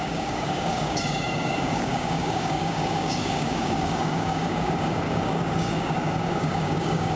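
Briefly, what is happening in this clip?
Kinkisharyo light rail train pulling into a station and slowing. A steady rolling and motor hum.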